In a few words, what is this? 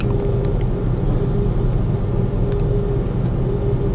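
surgical instruments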